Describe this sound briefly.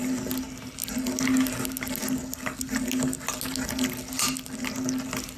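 Gummy candy being forced through a meat grinder's holed cutting plate: wet squishing with many sharp little clicks and pops, over a steady low hum.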